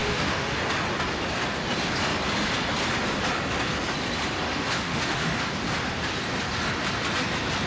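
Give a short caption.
Train cars rolling past: a steady rumble of wheels on rail, with many small clicks from the wheels passing over the rail joints.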